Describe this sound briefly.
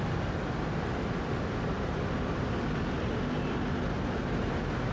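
Steady distant city traffic rumble, an even low wash of sound with no single vehicle standing out.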